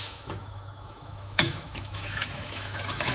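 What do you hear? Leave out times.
Silicone spatula stirring and scraping egg-coated pasta in a metal frying pan, a soft wet squishing.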